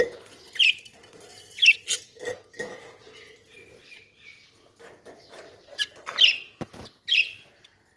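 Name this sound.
parrot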